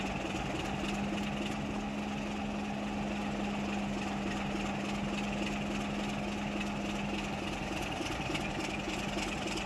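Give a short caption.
BR Class 27 diesel locomotive 27050, its Sulzer six-cylinder engine running with a steady note as it slowly pulls its train out of the platform.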